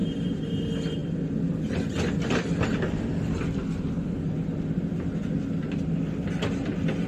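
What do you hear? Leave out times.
JCB backhoe loader's diesel engine running steadily under load as the backhoe digs.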